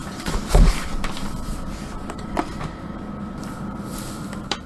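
Handling noise as a folded book is moved about on a table. A dull thump comes under a second in, followed by a couple of seconds of rustling and sliding, then a few light taps.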